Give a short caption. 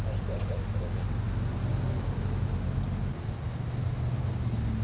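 Steady low hum of a vehicle engine running, with faint voices now and then.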